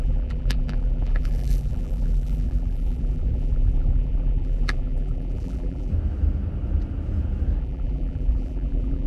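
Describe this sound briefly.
Road noise heard inside a Subaru Crosstrek's cabin while driving: a steady low rumble of Blizzak winter tyres on a snow-packed road, with the engine running underneath.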